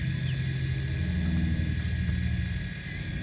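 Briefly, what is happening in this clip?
Motors of a radio-controlled CAT excavator running as it digs and swings.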